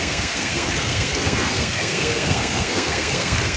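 Steady, quiet rushing background noise with no distinct event.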